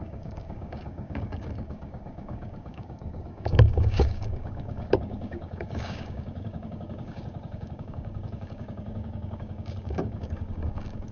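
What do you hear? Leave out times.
Small outrigger fishing boat at sea: water washing along the hull over a steady low hum. A handful of sharp knocks and clicks are heard as the handline is worked over the side.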